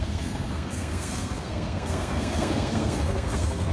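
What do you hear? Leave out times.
Freight train of covered hoppers and tank cars rolling past with a steady rumble.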